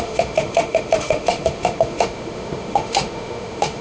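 Wooden mallet tapping on the aluminium cylinder block of a 1974 Honda CB350F four-cylinder engine, easing the block down over the pistons and rings: a quick run of about a dozen light taps with a short ring, then a few more after a brief pause.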